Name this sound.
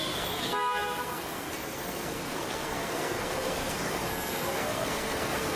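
car horn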